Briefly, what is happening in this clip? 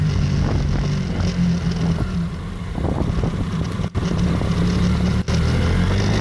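BMW F800R's parallel-twin engine running under way.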